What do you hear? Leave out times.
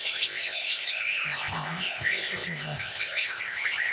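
Dense chorus of many caged songbirds, white-rumped shamas (murai batu) among them, singing and chirping over each other without a break.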